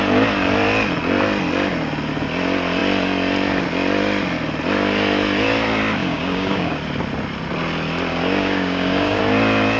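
Dirt bike engine being ridden over rough ground, its pitch rising and falling every second or two as the throttle is opened and closed.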